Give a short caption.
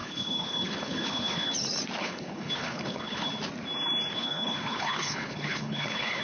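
Traxxas Summit RC truck's electric motor and drivetrain whining in short spurts as it drives over gravel and climbs onto wooden planks, with tyres scrabbling and knocking on the wood.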